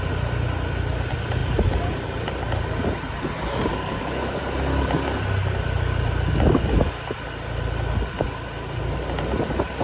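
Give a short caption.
Wind buffeting the microphone of a moving bike, a steady low rumble, with street traffic and engine noise underneath.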